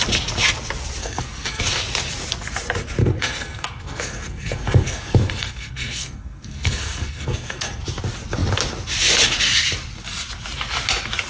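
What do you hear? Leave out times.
A sheet of paper being folded and creased by hand: irregular rustling and crinkling, with sharp crisp snaps as fingers press and run along the folds.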